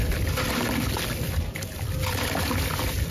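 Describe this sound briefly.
Hands squeezing and crumbling a wet sand-cement block over a bowl of water: gritty crunching, with wet crumbs and water trickling and splashing into the bowl.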